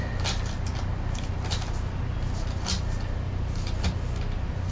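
A few light, sharp clicks and taps from a wooden modelling tool working clay, about four in five seconds with the sharpest near the middle, over a steady low hum.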